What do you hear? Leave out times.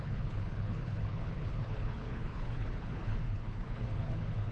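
John Deere 6155R's six-cylinder diesel engine running steadily under load while pulling a plough, heard from inside the tractor cab.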